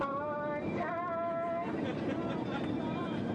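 A voice singing the airline safety instructions with long held notes, over the steady engine hum of the airliner cabin.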